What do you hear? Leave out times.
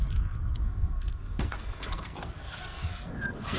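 Wind rumbling on the microphone from a kayak on open water.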